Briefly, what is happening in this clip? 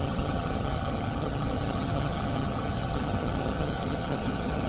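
A motor-driven air blower running with a steady drone.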